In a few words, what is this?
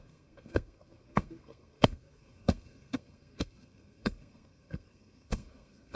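hoe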